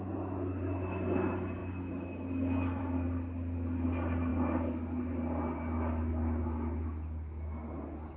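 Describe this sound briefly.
A golf driver striking a ball off the tee.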